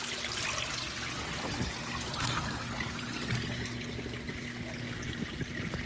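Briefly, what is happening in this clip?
Water trickling and running along a wet rock tunnel floor, a steady sound throughout.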